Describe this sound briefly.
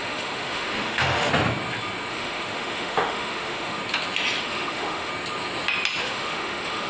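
Kitchen utensil sounds: scattered clinks and taps of metal tools on steel trays and the counter over a steady background hum.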